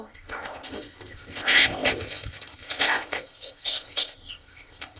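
Tile-setting work: a run of short scrapes and clinks of hard tools and ceramic tiles knocking against each other, loudest just under two seconds in.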